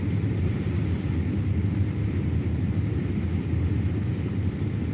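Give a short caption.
Steady cabin noise inside a Boeing 787-8 on descent: a low rumble of airflow and the Rolls-Royce Trent 1000 engines, with a faint steady whine above it.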